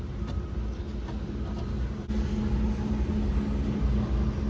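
A motor running steadily with a low hum, with a faint knock about two seconds in.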